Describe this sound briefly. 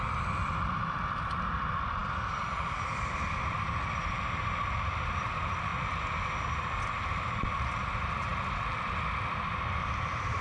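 Electric hydraulic pump of a radio-controlled Kubota mini excavator model whining steadily while the arm and bucket dig and lift soil.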